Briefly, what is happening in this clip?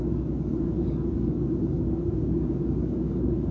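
Steady in-cabin noise of a Boeing 737-700 in flight on approach: a low, even rumble of its CFM56-7B turbofan engines and the airflow over the fuselage.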